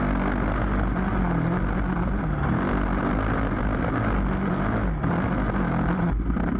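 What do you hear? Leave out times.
Yamaha dirt bike engine running hard on a trail climb, its pitch rising and falling again and again as the rider works the throttle and gears.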